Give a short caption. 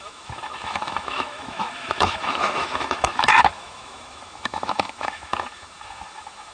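Handling noise on a hand-held action camera: scrapes and rustles with sharp clicks.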